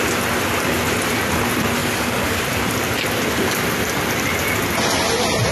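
Steady rain falling, an even hiss with a few faint drip clicks. About four and a half seconds in it cuts abruptly to louder rushing water.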